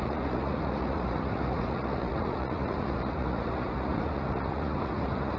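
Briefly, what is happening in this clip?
Fast-flowing, foaming river water rushing steadily, an even unbroken noise.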